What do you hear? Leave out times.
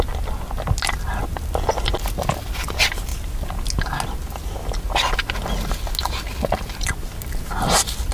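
Close-up eating sounds of a soft, melting custard-filled crêpe towel roll being spooned into the mouth.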